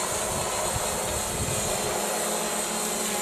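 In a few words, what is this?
drone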